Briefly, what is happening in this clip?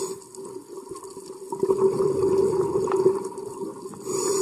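Scuba diver's breathing through a regulator underwater.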